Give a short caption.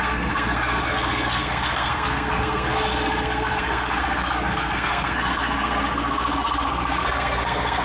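Stainless steel hammer-mill sugar pulverizer running steadily, driven by a small engine, making a constant mechanical drone.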